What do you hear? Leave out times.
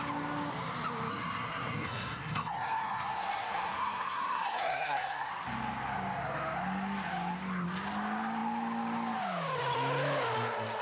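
Drift cars sliding at full throttle: engines revving up and down over and over, with tyres squealing and skidding. The sound jumps abruptly a few times as it changes from one car to the next.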